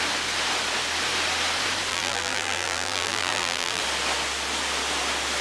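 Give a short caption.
Waterfall: a steady, even rush of falling water crashing down, with no pauses.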